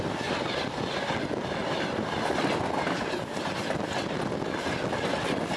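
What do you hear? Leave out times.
Freight wagons rolling past close at hand: a loud, steady rush of steel wheels on the rails, with a rapid run of clicks as the bogies cross the rail joints.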